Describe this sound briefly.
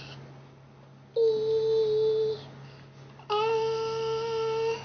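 A young girl singing the alphabet slowly: four long held notes with pauses between, the last two a little higher and the last one longest.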